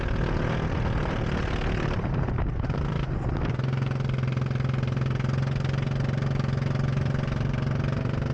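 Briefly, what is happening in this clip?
Go-kart engine running at speed on a lap, heard loud from on board the kart.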